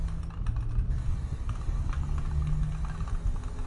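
Aerosol spray-paint can hissing, strongest in about the first second, with scattered light clicks and a low hum underneath.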